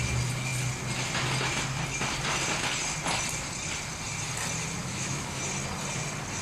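Quarter-scale electric model streetcar running on its track: a steady low hum, with a few sharp clicks in the first half.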